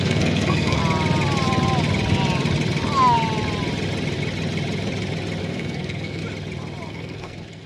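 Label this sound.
tractor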